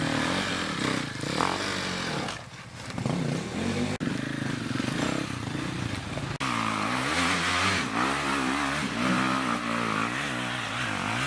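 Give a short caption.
Off-road dirt bike engines revving up and down, again and again, under load on a steep rocky climb, with clattering and scraping from the bikes on the rocks.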